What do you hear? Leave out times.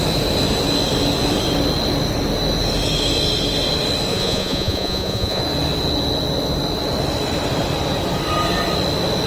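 High-speed blown film extrusion machine running steadily.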